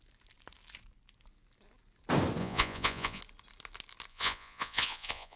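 An iPhone being crushed in a bench vise: after a quiet start with a few faint ticks, its glass screen and metal frame give way about two seconds in, in a loud, rapid run of sharp cracks and crunches that lasts to the end. The phone breaks rather than bending.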